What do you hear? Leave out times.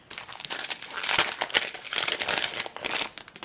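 Foil wrapper of a Star Wars CCG booster pack crinkling as it is torn open and the cards are pulled out.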